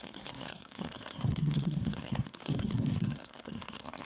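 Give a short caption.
Torrential thunderstorm rain pelting the river surface and the kayak, a dense steady hiss full of fine drop impacts.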